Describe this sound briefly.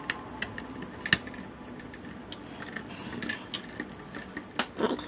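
Light, scattered clicks and rustling of plastic connectors and cable bundles being handled as the front-panel USB 3.0 cable is pushed into its motherboard header.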